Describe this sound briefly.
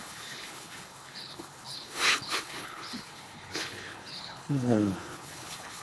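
Goat kids' small hooves pattering and clicking on sand and grass as they run.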